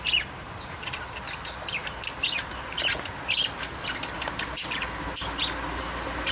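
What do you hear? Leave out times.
Small birds chirping, many short high chirps scattered irregularly throughout, over a faint steady outdoor background.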